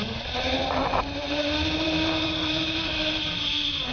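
Zip-line trolley pulleys running along a steel cable: a whine that rises in pitch as the rider picks up speed, holds steady over a rushing hiss of wind, then falls and cuts off near the end as the rider slows into the landing platform.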